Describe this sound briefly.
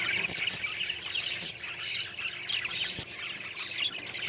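A flock of budgerigars chattering: dense, continuous chirping and squawking with no pause.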